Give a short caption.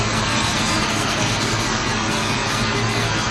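A steady low engine hum with a constant rushing noise over it.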